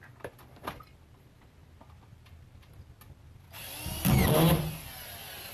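Cordless drill driving a screw into a gypsum drywall panel on the ceiling: one short run about three and a half seconds in, loudest for about half a second, then easing off.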